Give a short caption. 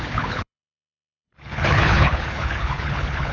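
Small backyard waterfall splashing and trickling over stacked stones.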